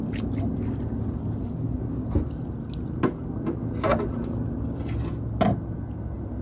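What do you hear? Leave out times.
Water splashing and dripping from a landing net as a fish is netted and lifted aboard. Several short knocks and splashes.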